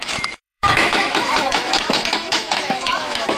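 Voices over a crowded run of quick light taps and clicks, after a brief dropout to silence about half a second in.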